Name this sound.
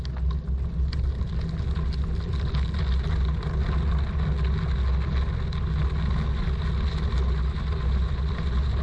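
wind noise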